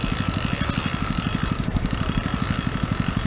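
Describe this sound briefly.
An engine idling steadily, an even rapid low throb that holds the same rate throughout.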